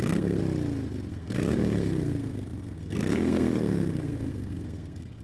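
Motorcycle engine revved three times. Each blip rises quickly in pitch and then falls away as the revs drop, about a second and a half apart, and the sound fades out after the third.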